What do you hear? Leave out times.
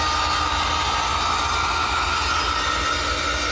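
Vertical panel saw cutting a wood sheet: after a few light clicks.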